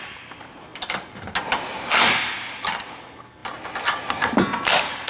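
Trailer tongue jack mounting bolts being tightened with a tool: a few short, loud mechanical bursts with scattered clicks between them.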